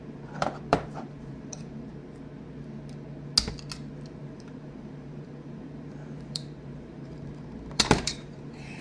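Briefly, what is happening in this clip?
Scattered clicks and knocks of hand tools against an old Milwaukee pneumatic palm sander's metal housing as it is taken apart.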